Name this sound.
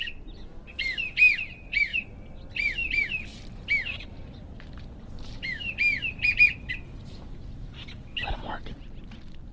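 bird calls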